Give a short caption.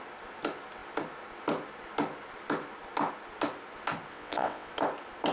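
An African grey parrot knocking its beak on a kitchen worktop in the 'head banging' game.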